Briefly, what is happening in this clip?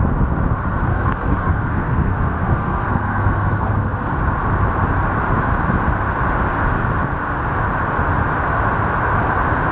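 Steady noise of riding through heavy rain: a continuous rush of wind, rain and wet-road traffic around the moving vehicle.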